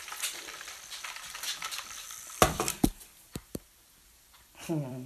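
A cup being handled while a drink of medicine is mixed: a loud clatter of knocks about two and a half seconds in, then two lighter clicks. A brief whine follows near the end.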